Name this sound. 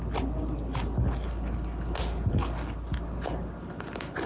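slime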